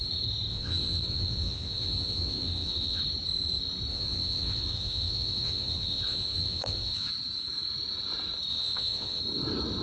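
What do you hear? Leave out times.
Insects in the woods singing in a steady, high, slightly pulsing chorus.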